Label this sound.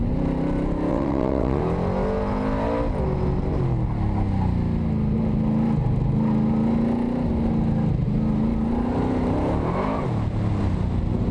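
car engine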